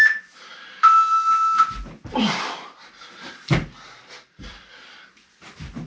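Workout interval timer beeping: a short higher beep, then a longer, lower beep ending about one and a half seconds in, marking the start of a work interval. Then heavy breathing and a few dull thumps on the floor, roughly two seconds apart, from chest-to-floor burpees.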